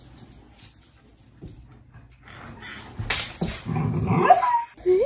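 German Shepherd dogs playing rough: faint scuffling at first, then, about three seconds in, a loud rough stretch of dog growling and whining lasting over a second, ending in a short rising and falling whine.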